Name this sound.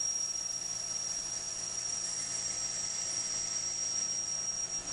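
lathe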